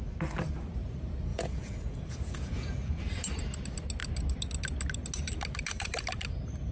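Light clinks and taps of a utensil against a bowl. A few single clicks come first, then a quick, dense run of clinks starts about three and a half seconds in and lasts about three seconds.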